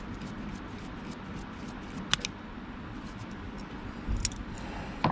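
A few sharp small clicks and taps of a screwdriver and meter test leads handled on compressor wiring, the clearest about two and a half seconds in, with a brief low thump near the end, over a steady low background hum.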